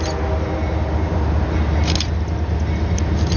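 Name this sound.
train horn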